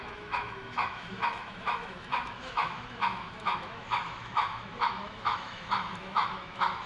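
Sound-equipped HO scale Union Pacific steam locomotive model chuffing steadily, about two chuffs a second.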